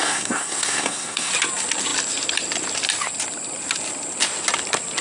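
Steady high-pitched insect chorus, crickets, with a string of sharp, irregularly spaced clicks and ticks over it.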